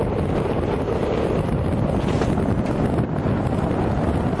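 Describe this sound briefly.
Loud, steady wind buffeting a microphone carried on a moving electric bike.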